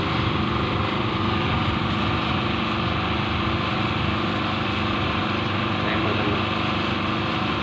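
Polytron twin-tub washing machine's wash motor running steadily under power, turning in one direction only: it fails to reverse.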